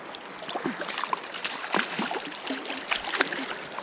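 Splashing and sloshing as a rubber landing net scoops a hooked brook trout out of a flowing creek, in an irregular run of splashes with the sharpest one about three seconds in. The steady rush of the stream runs underneath.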